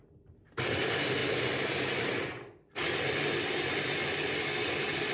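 Braun hand blender's motor unit running on its chopper attachment, mincing an onion: a few light clicks as the motor is fitted onto the chopper, then the motor runs for about two seconds, stops briefly, and runs again for about three seconds.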